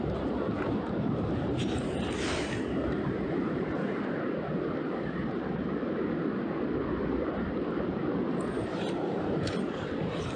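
Wind buffeting the microphone: a steady, loud low roar, with a few brief clicks of handling about one and a half to two and a half seconds in and again near the end.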